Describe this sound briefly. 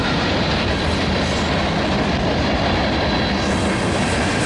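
Manifest freight train's cars (tank cars, boxcars, centerbeam flatcars) rolling past at close range: a steady rumble and clatter of steel wheels on the rails.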